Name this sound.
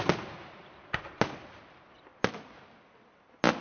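fireworks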